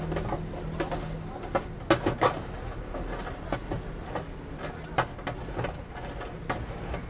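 Seasoned French fries being tossed and mixed in a stainless-steel tray: irregular clatter and scraping of a utensil against the metal, with fries landing, over a steady low hum.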